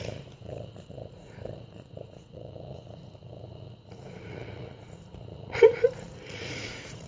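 Young medium-haired orange tabby cat purring steadily while being petted, a continuous low rumble. About five and a half seconds in, a brief pitched sound comes twice over the purring.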